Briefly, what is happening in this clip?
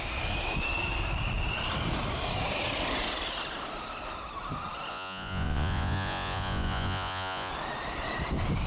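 Arrma Big Rock 3S RC monster truck's brushless motor whining as it is driven hard, the pitch gliding up and down again and again with throttle, over a low rumble that swells and fades.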